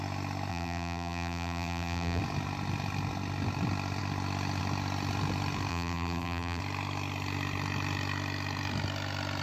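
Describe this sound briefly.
A 65 hp New Holland 5620 tractor's diesel engine running at a steady speed while it pulls a cultivator through the soil.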